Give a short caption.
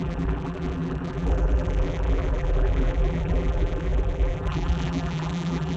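Soyuz-2.1a rocket's engines at ignition and liftoff.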